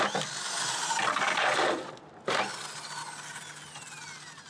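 Corded drill with a 4 1/8-inch hole saw cutting through the wall of a corrugated plastic culvert pipe, a loud grinding chatter for about two seconds. The cut breaks through and the drill stops, followed by a sharp click and the motor winding down in a falling whine.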